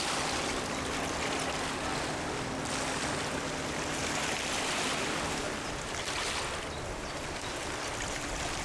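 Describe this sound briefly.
River water washing against the shore in repeated surges, over the steady low drone of ships' engines.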